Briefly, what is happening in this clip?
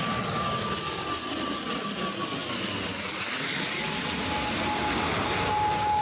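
ATR twin-turboprop airliner on final approach passing low overhead.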